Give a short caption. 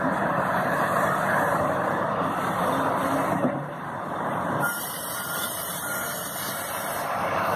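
Large Volvo crawler excavator running under load, its engine and hydraulics rising and falling as it swings and dumps buckets of dirt and rock into a dump truck bed, with a few sharp knocks.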